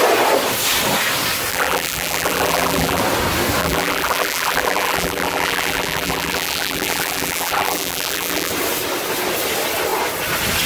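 Pressure-washer jet spraying against a dump truck's steel chassis frame and wheel-well parts: a steady hiss of high-pressure water that shifts in tone as the spray moves across surfaces.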